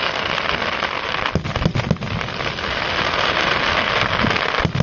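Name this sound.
fireworks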